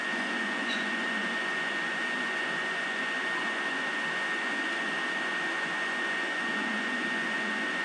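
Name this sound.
room noise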